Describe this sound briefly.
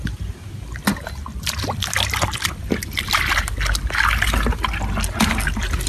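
Hands and feet sloshing and splashing in shallow muddy water, with trickling and irregular small splashes as the mud is groped through by hand for fish.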